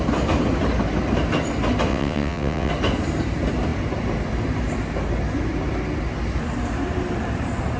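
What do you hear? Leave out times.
A train running through a station's rail yard, heard against steady city background noise.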